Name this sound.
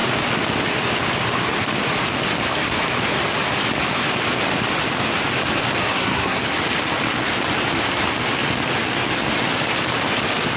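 rain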